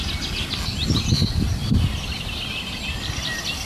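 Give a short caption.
Small birds singing and chirping in the trees, over a steady outdoor background hiss.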